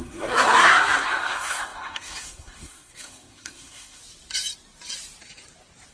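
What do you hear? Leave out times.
Rustling and handling of cut grass and a plastic feed sack as the grass is gathered by hand.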